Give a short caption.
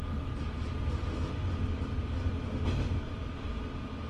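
Diesel railcar running along the line, heard from inside at the front: a steady low engine drone with a constant whine over it and the rumble of wheels on rail.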